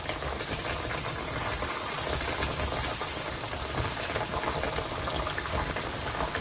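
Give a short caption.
Chicken shami kebabs shallow-frying in hot oil in a stainless steel pan.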